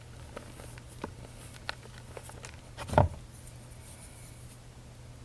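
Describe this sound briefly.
Reformed chalk being crumbled and crushed by hand, with irregular sharp snaps and crunches of breaking chalk over a soft powdery rustle.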